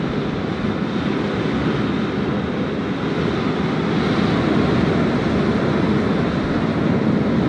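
Heavy rain pouring onto a tin roof, a loud, steady hiss that does not let up.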